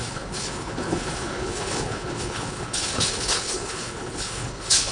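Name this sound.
kitchen utensils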